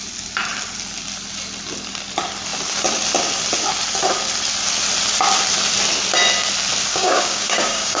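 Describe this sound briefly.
Chopped capsicum, onion and peanuts sizzling in a metal pan while a metal spoon stirs them, scraping and clinking against the pan.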